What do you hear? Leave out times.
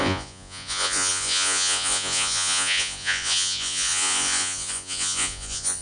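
Scissors cutting open a mesh-net stress ball.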